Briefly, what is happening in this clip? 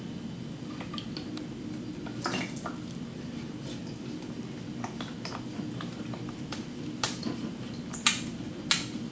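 Handling noise of a YSI sonde going into a plastic bucket of storage solution.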